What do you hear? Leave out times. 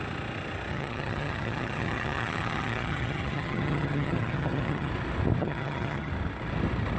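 Motorcycle engine running.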